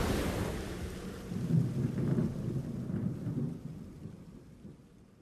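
A thunderclap at the start, rolling into a low rumble that swells again about a second in, over the hiss of rain, then fading away.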